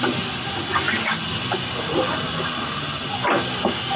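A spreader scraping and tapping body filler on a mixing board: a few short scrapes, the loudest about two thirds of the way through, over a faint steady hiss.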